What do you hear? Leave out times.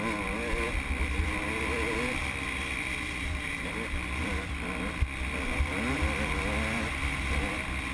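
Dirt bike engine running at race pace, its revs rising and falling as the rider works the throttle through the gears, over heavy wind buffeting on the camera.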